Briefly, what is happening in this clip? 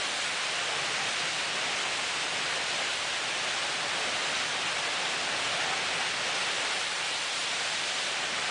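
Fast river water rushing steadily through the Eisbach's standing wave: an unbroken hiss of churning whitewater.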